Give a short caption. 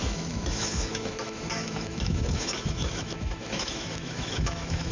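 A metal spoon stirring and scraping through mushrooms and onions frying in butter in a small stainless-steel saucepan, with irregular strokes and a few knocks against the pan over a steady sizzle.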